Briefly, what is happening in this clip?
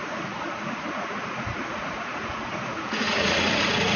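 Single-needle industrial sewing machine stitching a neck band onto a kameez, running in two short bursts.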